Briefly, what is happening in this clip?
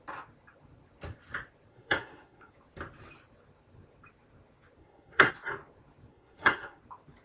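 Kitchen knife chopping red peppers on a plastic cutting board: irregular knocks of the blade against the board.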